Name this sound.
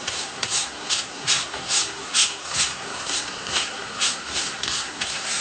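fabric rubbing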